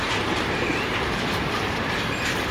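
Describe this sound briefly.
Loaded container wagons of a freight train rolling past in a steady rumble, with a few sharp clicks from the wheels on the track.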